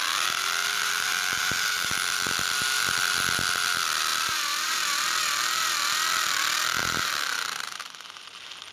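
Bosch electric drill with a new carbide-tipped masonry bit boring into hard ceramic tile cladding on a wall: the motor runs steadily with a high whine, its pitch wavering from about three and a half seconds in, then it winds down near the end.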